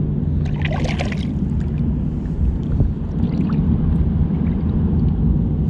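Water splashing and sloshing as a small carp is drawn in and landed, with a short splashy burst about half a second in, over a steady low rumble.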